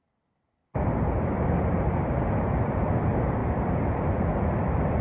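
About a second of silence, then the steady rushing of a muddy flash-flood torrent in a river, a dense even noise with no break.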